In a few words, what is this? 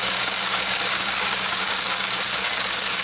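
car engine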